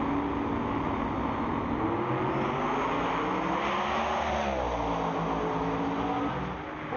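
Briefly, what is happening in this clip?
Drag racing cars' engines running loud on the line.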